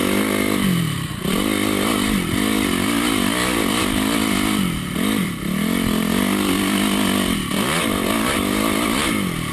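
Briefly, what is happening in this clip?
Honda CRF250R's single-cylinder four-stroke engine revving up and falling back again and again as the dirt bike is ridden hard along a twisting dirt trail.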